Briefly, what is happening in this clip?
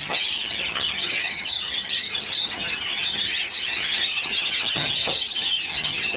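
Canaries chirping and singing all at once, a dense, high-pitched twittering that never breaks.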